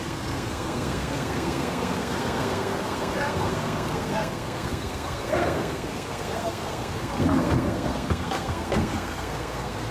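Steady mechanical hum of workshop and street noise, with brief snatches of voices in the background and a few light knocks near the end.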